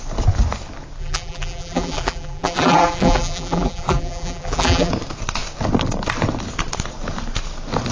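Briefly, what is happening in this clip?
Hands crushing and crumbling chunks of reformed gym chalk, a steady run of dry crunches and crackles.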